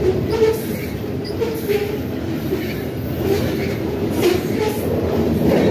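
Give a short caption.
Covered hopper cars of a freight train rolling past close by: a steady rumble of steel wheels on the rails with repeated clacks as the wheels go by, and short high-pitched squeals now and then.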